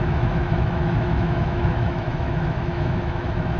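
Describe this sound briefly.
Diesel-fired foundry furnace running at full heat while it melts iron: a steady, deep roar from the burner and its air blower, with a faint even hum over it.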